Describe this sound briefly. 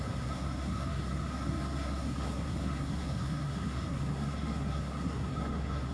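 Trailer truck's diesel engine droning steadily on the road.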